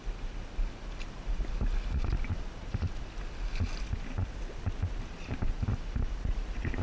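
A 20-inch rainbow trout thrashing and splashing at the river surface as it is scooped into a landing net: a run of irregular wet splashes and knocks over steady moving water.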